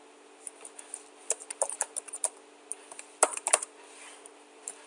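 Computer keyboard typing in short irregular bursts of keystrokes with pauses between, over a faint steady hum.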